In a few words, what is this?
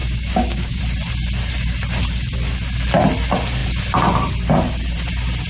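frying vegetables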